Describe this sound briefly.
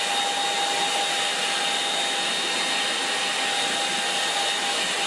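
Handheld hair dryer running steadily on high, blowing over a wet watercolour painting to dry the paint: a constant rush of air with a thin whine in it.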